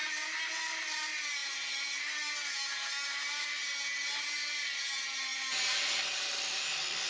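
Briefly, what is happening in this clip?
Angle grinder grinding down welds on a steel motorcycle frame, its whine wavering in pitch as it is worked against the metal.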